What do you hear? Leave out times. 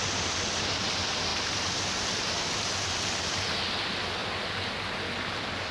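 Waterfall cascading over mossy rocks close by.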